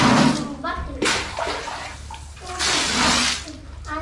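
A stream of water pouring and splashing onto a heap of gravel, wetting the aggregate for a concrete mix. It comes in two bursts, one at the start and another about three seconds in.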